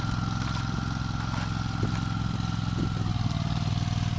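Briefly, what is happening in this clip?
Engine of a Ditch Witch compact tracked cable plow running steadily under load as it pulls conduit through the ground, with a steady whine over the engine note.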